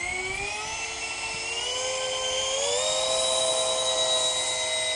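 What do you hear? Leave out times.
Electric ducted fans of a four-motor RC model airplane spinning up.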